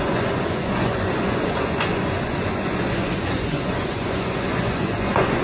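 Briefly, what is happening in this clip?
Gas ring burner running with a steady, even rushing noise from its open flame.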